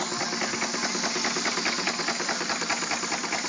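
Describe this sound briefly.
4-inch scale Burrell traction engine under steam.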